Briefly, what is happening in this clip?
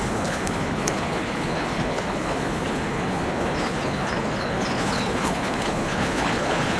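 Wind rushing steadily through conifer forest as a storm comes in, slowly building.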